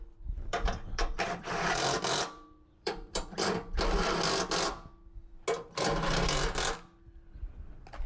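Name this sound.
impact wrench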